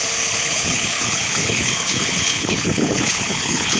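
Zetor tractor engine running steadily as it pulls a trailed field sprayer through a maize field while spraying, with irregular low rumbling that is loudest about three seconds in.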